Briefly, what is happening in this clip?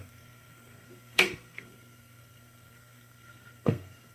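About a dozen scattered clicks and light knocks at irregular intervals from hands working an old record-changer turntable, over a faint steady hum.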